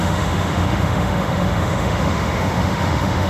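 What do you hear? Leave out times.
Heavy diesel engine running steadily with a low, even rumble.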